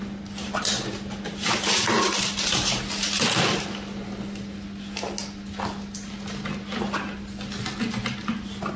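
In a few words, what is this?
binding cane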